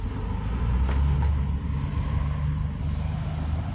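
Road traffic passing through an intersection: steady vehicle and tyre noise, with one vehicle's engine rumble growing louder about a second in and easing off toward the end. Two short clicks come close together a little over a second in.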